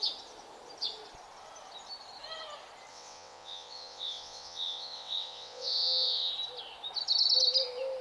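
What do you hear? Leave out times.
Birds chirping and singing: short high-pitched phrases one after another.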